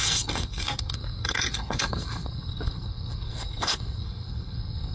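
A few sharp clicks and knocks, the loudest about two seconds in and just before four seconds, over steady cricket chirping.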